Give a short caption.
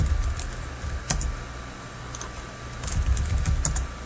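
Typing on a computer keyboard.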